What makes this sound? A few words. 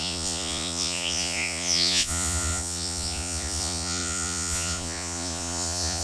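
babbler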